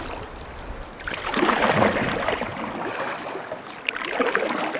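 Kayak paddle strokes in a river: water splashing and dripping off the blades. Two louder splashes stand out, the bigger one about one and a half seconds in and another near the end.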